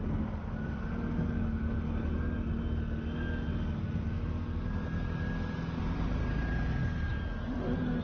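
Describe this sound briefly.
A motor vehicle's engine running steadily while under way, a low rumble with road noise.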